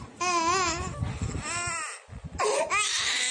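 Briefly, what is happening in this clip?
A toddler crying: a string of loud, wavering wails with short breaks for breath between them.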